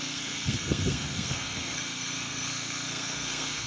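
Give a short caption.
A boat's engine running steadily, a low hum under a constant hiss, with two brief bursts of voices.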